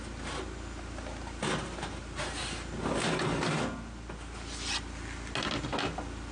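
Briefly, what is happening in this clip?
Metal and wooden clanks and knocks as a slide-out camp kitchen is set up: the stainless gas stove's pot supports and the folding wooden boards are set in place.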